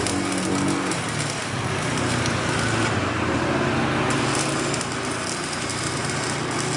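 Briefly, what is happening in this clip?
Stick arc welding on a steel motorcycle frame bracket: a loud, continuous crackling hiss from the arc, over a steady low machine hum.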